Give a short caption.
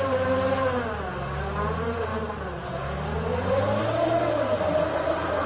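Jeep Cherokee XJ's 2.5 four-cylinder turbodiesel engine revving hard as the wheels spin through slush and mud while the Jeep slides around in circles. The engine note rises and falls several times.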